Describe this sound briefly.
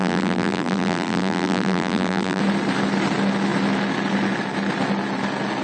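Cessna light aircraft's engine and propeller droning steadily in the cabin in cruise flight, a constant hum with a strong low tone.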